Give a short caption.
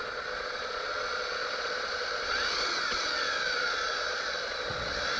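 Electric drill with a small twist bit boring a pilot hole into a fiberglass boat transom.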